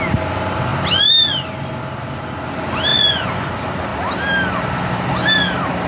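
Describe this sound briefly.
Young kittens meowing over and over.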